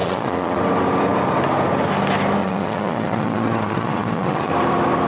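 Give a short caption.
Cummins ISC straight-six diesel of a 2002 Blue Bird CS transit bus, heard from inside the cabin.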